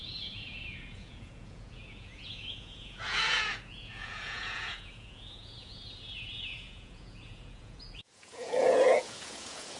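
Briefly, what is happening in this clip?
Short high-pitched squeaky animal calls over a low hum.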